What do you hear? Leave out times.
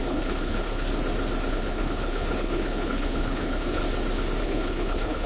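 Car engine idling, a steady hum heard from inside the cabin.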